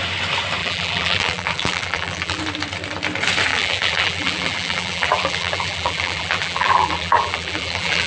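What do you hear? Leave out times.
Hollowed zucchini frying lightly in oil in a grill pan, sizzling steadily, with clicks and scrapes of a plastic slotted spoon turning them.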